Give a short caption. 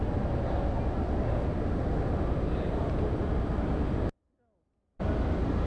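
Busy warehouse and yard ambience: a steady low rumble with indistinct voices of people nearby.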